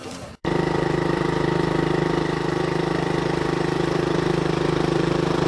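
Boat motor running steadily with an even, rapid pulsing. It cuts in abruptly just under half a second in, after a moment of quieter sound.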